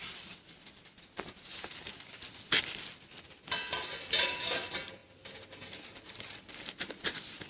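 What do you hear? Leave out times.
Scattered small clicks, taps and rustles of food and utensils being handled beside a wood cooking fire.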